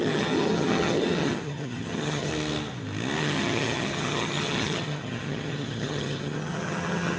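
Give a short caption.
Off-road side-by-side engine revving up and down in repeated throttle blips as it crawls up a steep rocky climb.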